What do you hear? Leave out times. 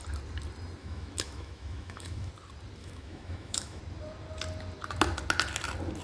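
A person chewing a chunk of edible clay close to the microphone, with irregular sharp crunches and softer chewing in between.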